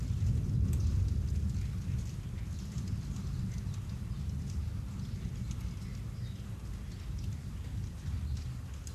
RainInsideExtended copy
The sound of rain falling on the roof of my garage. Recorded from inside the garage.
garage, hitting, indoor, inside, outside, Rain, roof